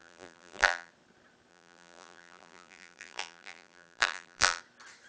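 Balisong (butterfly knife) drawn from a kydex pocket sheath and flipped by hand: a sharp click about half a second in, a few light ticks, then three loud clacks of the handles near the end.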